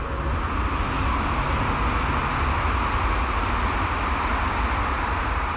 Schönebeck, Essen, Deutschland - essen, schönebeck, train tracks
An den Eisenbahngleisen. Flugzeugüberflug und der Klang vorbeifahrender Züge in der Idylle eines Frühlingsmorgens.
At the railway tracks. A plane passing the sky and the sound of passing by trains.
Projekt - Stadtklang//: Hörorte - topographic field recordings and social ambiences
Essen, Germany